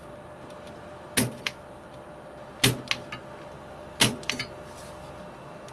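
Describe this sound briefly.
Spring-loaded desoldering pump (solder sucker) snapping as it is fired to pull solder off the chip's pins.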